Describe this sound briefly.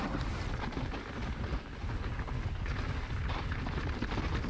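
Mountain bike running fast down a dirt singletrack, heard from the rider's camera: a continuous rumble of tyres on loose dirt and the bike shaking over the ground, mixed with wind buffeting the microphone, with a few brief dips in the noise.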